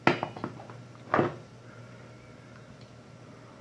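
A sharp click followed by a few lighter clicks, then a short scrape about a second later: small hard objects being handled and set down on the workbench.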